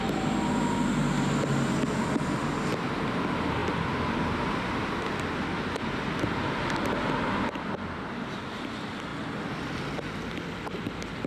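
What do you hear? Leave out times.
Japanese ambulance two-tone siren, alternating evenly between a high and a low note as it drives past, over steady road traffic.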